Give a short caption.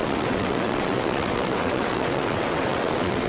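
Loud, steady rush of freefall wind buffeting the camera's microphone during a skydive.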